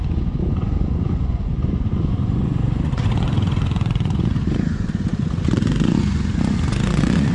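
Motorcycle engine running on the move, loud and steady.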